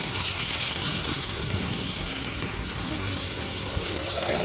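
Small electric motor and plastic gears of a battery-powered toy bus running steadily along a plastic track, a continuous whirring hum with rattling from the track.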